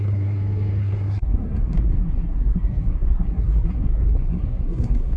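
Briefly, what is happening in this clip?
A car engine idling with a steady low hum.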